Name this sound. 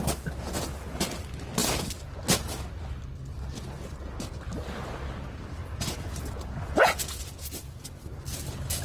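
dog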